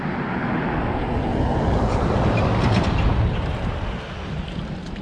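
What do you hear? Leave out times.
Wind gusting over the microphone.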